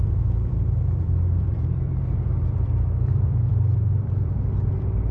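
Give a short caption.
Outdoor street noise: a steady low rumble of road traffic.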